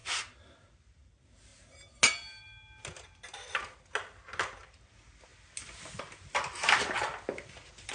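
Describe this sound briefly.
Metal parts and tools clinking and clattering as they are handled and set down.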